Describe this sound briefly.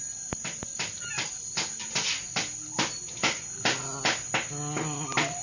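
Steady high-pitched chorus of insects such as crickets.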